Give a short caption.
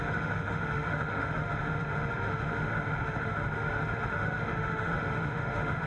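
Pro Mod Camaro drag car's V8 idling steadily, heard from inside the cockpit.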